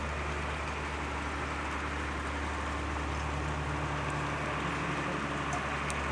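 Steady rush of spring water pouring from a metal pipe into a shallow pool, over a steady low hum.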